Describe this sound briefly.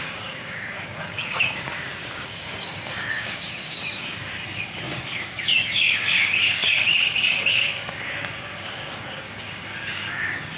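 Several songbirds chirping and calling in repeated bursts of short high notes, over a low steady outdoor background.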